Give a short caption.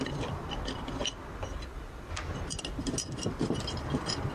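Small open-end wrench clicking and clinking on the rusted terminal nuts and steel housing of an old electric clothes iron as the nuts are worked loose: irregular, small metallic ticks and clinks.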